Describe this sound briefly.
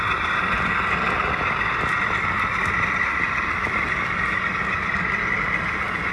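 HO-scale model freight train rolling slowly along the track: a steady whir of metal wheels on rails and the locomotives' motors, with no breaks.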